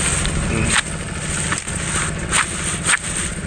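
Footsteps crunching on dry bamboo leaf litter, four sharp crackles a second or less apart in the second half, over a low rumble.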